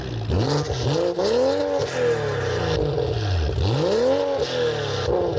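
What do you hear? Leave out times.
BMW X3 M40i's B58 3.0-litre turbocharged straight-six, fitted with a 200-cell downpipe and OPF delete, being revved repeatedly while standing still, heard at the exhaust tips.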